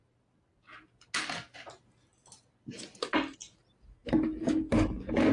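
Loose plastic LEGO pieces clicking and rattling as hands sort through them, a few scattered clicks at first, then a busier run of louder clacks near the end.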